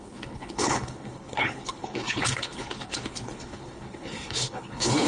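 Noodle slurping: short loud slurps at the start and about half a second in, and a longer, louder slurp near the end, with small wet chewing and mouth clicks in between.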